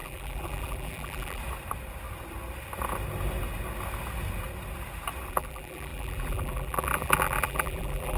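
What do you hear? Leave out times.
Airflow buffeting a glider-mounted camera's microphone in flight: a steady low rumble of wind that swells and eases.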